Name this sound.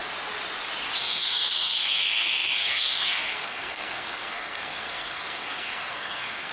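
songbird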